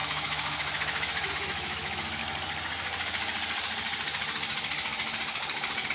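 Peter diesel engine running steadily with an even, rapid beat.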